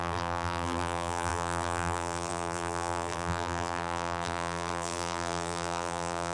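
Water pumped up from the pond rushing and splashing steadily out of a PVC pipe into a homemade five-gallon bucket filter, just after the pump has been switched on. A faint steady hum runs beneath it.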